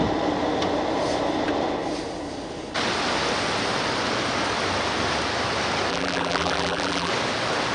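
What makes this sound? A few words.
flood water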